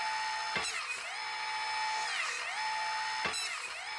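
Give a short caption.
Scale model wheel loader's motor-driven hydraulic system running with a steady, multi-toned whine whose pitch sags and recovers again and again as the servo-worked valves move the boom and bucket.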